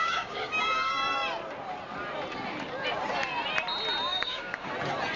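Spectators at a high school football game, many voices chattering and shouting at once, with one long high-pitched yell about a second in and a brief high steady tone, like a whistle, about four seconds in.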